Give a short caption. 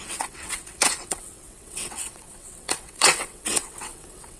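Plastic audio cassette cases clacking as they are picked up, handled and set down on a concrete floor: irregular sharp clicks, a few much louder than the rest.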